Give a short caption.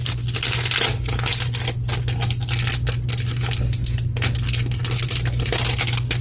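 A foil booster-pack wrapper being torn open and crinkled, with rustling and clicks of cards being handled.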